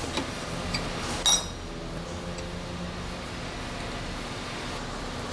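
Wrenches clinking on the collet nut of a CNC router spindle during a bit change, with one sharp metal clink about one and a half seconds in. A steady hum and hiss runs underneath.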